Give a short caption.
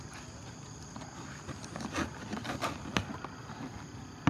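Irregular footsteps on a dirt forest path over a steady high-pitched drone of insects.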